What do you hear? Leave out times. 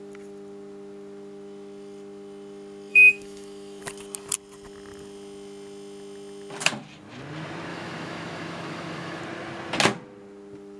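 Samsung commercial microwave oven powered up with its power relay contacts welded shut: the high-voltage transformer hums steadily.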